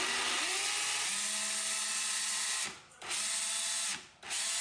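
National EZ6470 12 V cordless drill driver running free with no load, its motor and gearbox whirring. It speeds up about a second in, then cuts out briefly twice as the trigger is let go and squeezed again.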